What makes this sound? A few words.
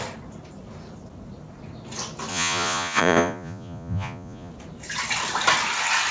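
pouring water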